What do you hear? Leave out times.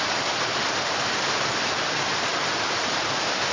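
Waterfall cascading down over rocks: a steady, unbroken rush of falling water.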